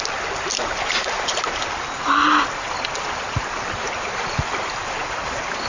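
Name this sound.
mussel handling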